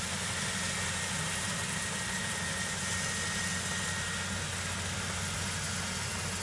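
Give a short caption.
Kubota DC70 Plus rice combine harvester's diesel engine and threshing machinery running steadily while harvesting.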